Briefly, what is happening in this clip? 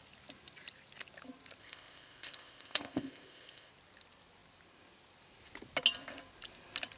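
Wet squelching and sharp smacks of hands working seasoning and a tomato marinade into raw quail in a steel bowl.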